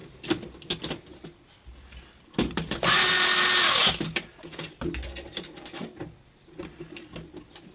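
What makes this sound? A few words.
electric screwdriver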